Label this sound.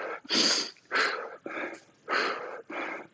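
breathing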